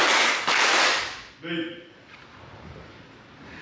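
A group kneeling before a Shinto shrine clapping their hands twice in unison, the ritual kashiwade claps, each one loud and ringing in the wooden hall. A short spoken word follows.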